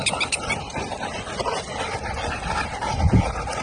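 Rottweilers panting as they walk on leash. A run of quick light clicks stops about a second in, and there is a short low thump a little over three seconds in.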